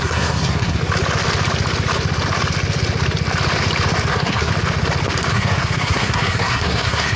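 A small engine running steadily with a fast, even thumping, under water splashing and sloshing as a net full of tilapia and tiger prawns is hauled through shallow pond water.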